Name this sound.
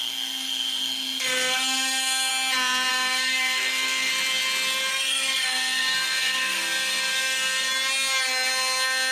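router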